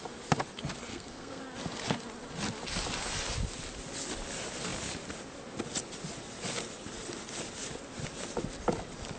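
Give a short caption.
Honeybees buzzing around an open beehive, with a few sharp knocks from the hive being handled.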